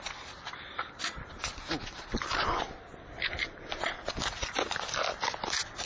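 An irregular flurry of sharp clicks and cracks with rustling, thickest from about three and a half seconds in.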